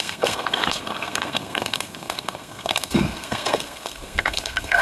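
Knife slicing through a slab of bacon on a paper plate, a run of small clicks and crackles. About three seconds in this gives way to gloved hands handling a nylon gear harness and pouches, rustling and clicking, over a low rumble.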